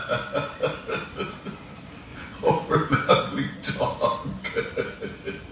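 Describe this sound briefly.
A man's gasping, breathy vocal outbursts from a film, heard through a TV's speakers.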